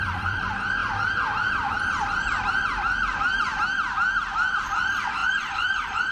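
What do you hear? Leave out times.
Emergency vehicle siren on a street.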